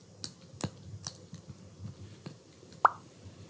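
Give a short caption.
A toy poodle's wet mouth noises, made with its head pressed into its bed.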